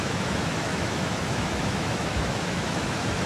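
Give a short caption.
Rushing white water from the rapids below a dam, a steady, dense roar of churning water with a few brief low thumps.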